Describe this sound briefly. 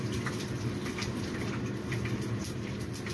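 Eggplant pieces frying in hot oil in a saucepan: a steady sizzle over a constant low hum.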